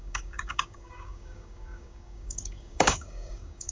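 Scattered light clicks of a computer keyboard and mouse, with one louder click a little past two and a half seconds in, over a faint steady hum.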